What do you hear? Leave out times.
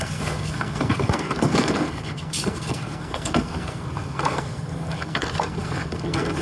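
Scattered sharp clicks and clinks of small diecast toy cars being handled and sorted, over a steady low hum.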